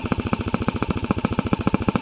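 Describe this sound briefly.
Airsoft gun firing on full auto.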